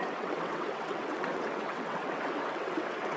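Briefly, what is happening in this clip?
Shallow stream water running steadily over rocks.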